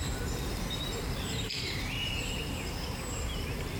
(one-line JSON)
{"title": "Lasne, Belgique - In the woods", "date": "2017-05-21 17:00:00", "description": "Recording of the birds into the urban woods of Belgium. The reality is that there's no real forest in Belgium, it's only trees, grass, leaves : in a nutshell, these objects scattered in an extremely urbanized landfield. Because of this pressure, pollution is considerable : the cars, the trains, but also and especially the intolerable airplanes. It's interesting to record the Belgian forest, as a sonic testimony of aggression on the natural environment. This explains why this sound is called \"the woods\" rather than \"the forest\".\nBirds are the European Robin, the Great Spotted Woodpecker, and the regular chip-chip-chip-chip are very young Great Spotted Woodpecker. At the back, European Green Woodpecker. Also the sometimes \"teetooteedoodzzii\" are Short-toed Treecreeper.", "latitude": "50.70", "longitude": "4.52", "altitude": "109", "timezone": "Europe/Brussels"}